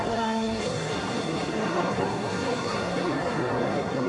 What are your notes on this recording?
Canesianum Blasmusikkapelle Mariahilf/St. Nikolaus, vogelweide, waltherpark, st. Nikolaus, mariahilf, innsbruck, stadtpotentiale 2017, bird lab, mapping waltherpark realities, kulturverein vogelweide